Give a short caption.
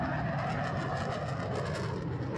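Loud, steady rushing jet noise from an F-22 Raptor's twin F119 turbofan engines as the fighter climbs steeply.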